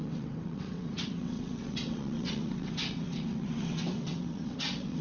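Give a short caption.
Steady low hum with about ten light, irregular taps and scratches as a fine-tip Sharpie marker is dabbed and stroked across a smooth gel-polished nail.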